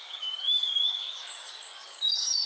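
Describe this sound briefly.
Lories and lorikeets in a walk-in aviary calling: many short, high chirps and squawks that come in scattered bursts over a steady hiss.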